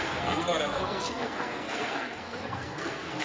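A squash ball struck by rackets and hitting the court walls during a rally: a few sharp knocks spaced out over the seconds, echoing in a hall, over background chatter.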